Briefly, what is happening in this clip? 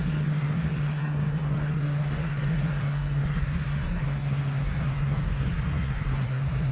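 Motorcycle engine pulling steadily on an uphill climb under constant wind rush, its note creeping slowly higher.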